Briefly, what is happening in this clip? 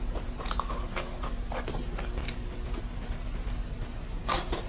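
A shell-shaped macaron being bitten into and chewed close to the microphone, with crisp crackles as the shell breaks.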